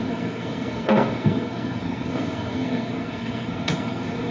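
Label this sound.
knock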